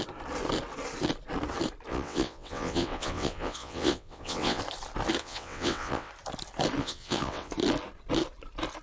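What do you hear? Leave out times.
Close-miked crunching and chewing of matcha-coated ice, two eaters' sounds layered together.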